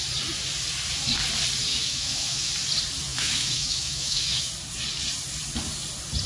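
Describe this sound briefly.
Water from a garden hose rinsing a horse's coat.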